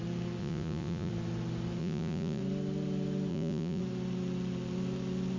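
Hoverthings Flip 6S quadcopter's brushless T-Motor motors and 10x4.5 props whining in flight. The pitch rises about one and a half seconds in, eases off, and rises again near the end as the throttle changes.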